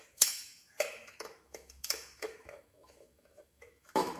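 Hard plastic parts of a baby cot mobile being handled and fitted together: a series of sharp clicks and knocks, with a louder, longer clatter near the end.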